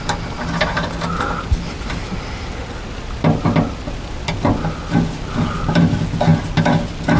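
Hand screwdriver turning a screw to fix a bracket to the cab's overhead roof bar: irregular clicks and ticks, sparse at first and coming thick and fast from about three seconds in.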